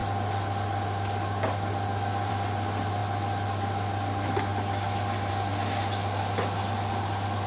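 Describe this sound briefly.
Steady machine hum with a low drone and a constant whine, broken by a few faint clicks.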